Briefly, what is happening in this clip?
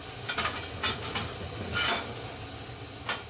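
Steam hissing steadily from the 2 ft gauge Bagnall tank locomotive Sea Lion as it stands in steam, with irregular sharp crackles and pops through the hiss.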